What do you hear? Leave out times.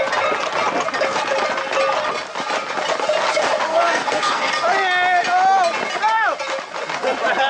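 A crowd of people shouting and calling over one another at close range.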